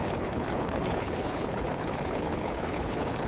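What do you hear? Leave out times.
Steady rush of wind and road noise from a car driving at speed, with wind buffeting the microphone by the side window.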